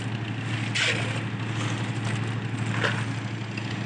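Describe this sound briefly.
A site engine running steadily with a low hum.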